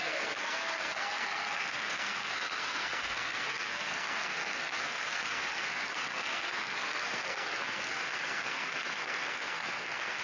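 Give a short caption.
Audience applauding, starting suddenly and holding steady.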